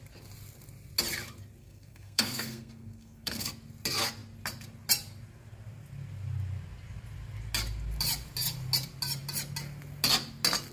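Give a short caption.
Metal spatula and spoon scraping and clinking against a stainless steel wok as tofu, greens and meat in a little broth are stirred, in irregular strokes, over a steady low hum.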